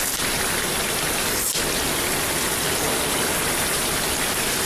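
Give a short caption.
Prawn curry simmering in a pan on low heat, a steady bubbling hiss.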